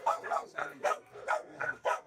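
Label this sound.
dog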